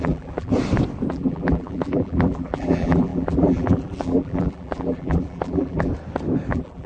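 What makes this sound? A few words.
footsteps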